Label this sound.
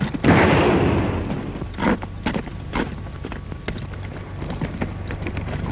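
gunshot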